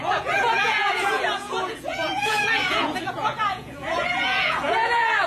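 A group of shoppers shouting angrily over one another at someone who refused to wear a mask, with several voices raised at once.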